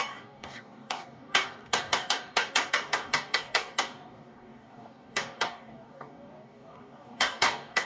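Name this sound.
spatula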